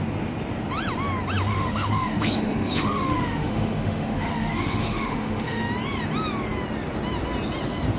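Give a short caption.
A run of faint, short squeaks, each rising and falling in pitch, coming from a laptop's speaker.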